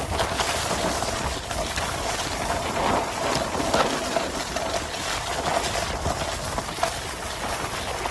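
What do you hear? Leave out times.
Snowboard sliding and carving over packed, tracked snow: a continuous hiss of the base and edges scraping the surface, swelling in short surges, with wind buffeting the microphone.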